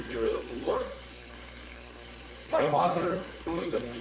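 Steady electrical mains hum under a man's speech, which breaks off for about a second and a half in the middle, leaving only the hum.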